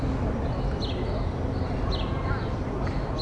Berlin: Vermessungspunkt Friedel- / Pflügerstraße - Klangvermessung Kreuzkölln ::: 26.05.2011 ::: 19:11
Berlin, Germany, May 2011